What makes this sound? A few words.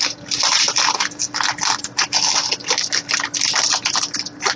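plastic wrapper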